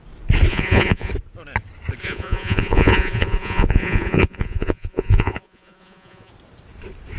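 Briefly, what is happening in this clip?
Handling noise on an action camera: a sailing glove rubs, scrapes and knocks against the housing, giving a dense run of thumps and scrapes.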